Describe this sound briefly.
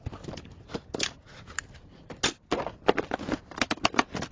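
Hard plastic housing and parts of an LG dehumidifier knocking, clicking and scraping as it is taken apart by hand. The sharp knocks come at irregular intervals, with scraping in between.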